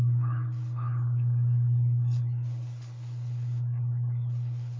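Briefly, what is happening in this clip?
Large bronze Japanese temple bell (bonshō) humming on after a strike.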